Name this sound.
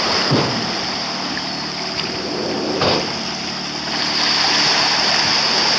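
waves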